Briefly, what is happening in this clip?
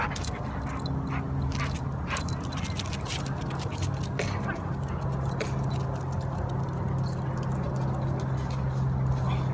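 A dog whimpering at intervals.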